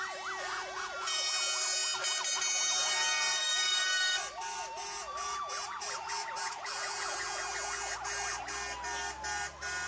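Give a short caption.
Several fire engine sirens sounding at once as a column of fire trucks drives past, mixing slow rising-and-falling wails with fast yelping warbles over a steady low tone.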